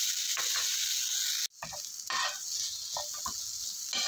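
Sliced onion, tomato, coconut and coriander sizzling in coconut oil in a nonstick frying pan while a spatula stirs them. About one and a half seconds in, the hiss cuts off abruptly, and a softer sizzle follows, broken by a few short scrapes of the spatula against the pan.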